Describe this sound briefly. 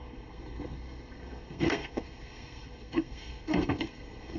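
Hard plastic Bosch L-Boxx tool case being handled and turned: scattered sharp clicks and knocks of plastic.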